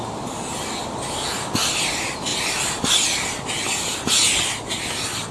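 Stand-up hand pump inflating a chamber of an Itiwit two-person inflatable kayak: a rhythmic rushing of air with each stroke, about two strokes a second.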